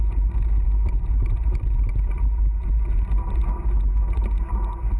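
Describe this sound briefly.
Loud, steady low rumble of wind buffeting an action camera's microphone on a fast mountain-bike descent, mixed with the rattle of the bike and its tyres on a dry dirt trail.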